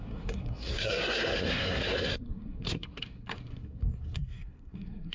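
Firewood being split into kindling: a series of sharp knocks and wood cracks, with sticks clattering down. Before them comes a rushing noise lasting about a second and a half.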